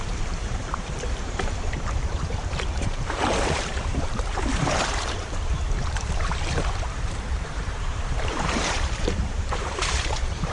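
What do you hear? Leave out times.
Water splashing and sloshing in a few separate swishes, over a steady low rumble of wind on the microphone.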